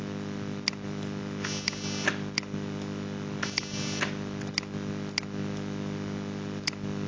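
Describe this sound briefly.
Steady electrical hum from the recording chain.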